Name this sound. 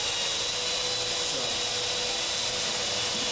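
quadcopter drone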